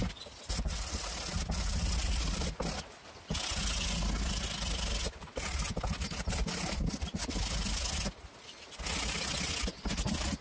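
Wooden door panel of a homemade camper shell scraping and rubbing in its frame as it is worked back and forth by hand, in repeated bursts of a second or two with short pauses between them.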